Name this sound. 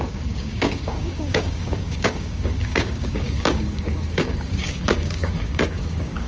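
marching boots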